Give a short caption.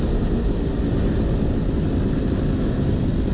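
Vespa PX 150's two-stroke single-cylinder engine running through a DRC Victory racing exhaust while riding, its pitch rising and falling gently with the throttle.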